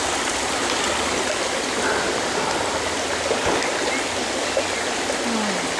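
Forest stream running over rocks: a steady rush of flowing water.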